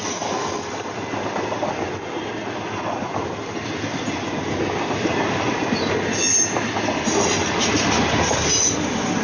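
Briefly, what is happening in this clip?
Great Southern passenger train's stainless-steel carriages rolling past on a curve: wheels clattering over the rail.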